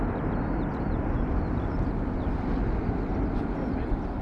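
Jet aircraft engines at takeoff power during the takeoff roll: a steady, loud, deep roar.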